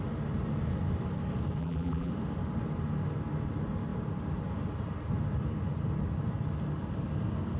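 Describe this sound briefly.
Catamaran passenger ferry's engines droning steadily as it passes, a low even rumble with faint steady hum tones.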